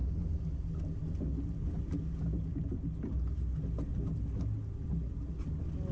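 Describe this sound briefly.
Boat's outboard motor running at low revs with a steady hum, under wind buffeting the microphone.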